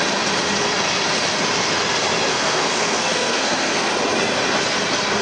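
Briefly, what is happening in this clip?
Union Pacific freight train of covered hopper cars rolling past, its steel wheels on the rails making a loud, steady noise.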